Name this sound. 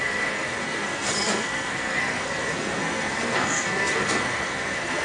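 factory machinery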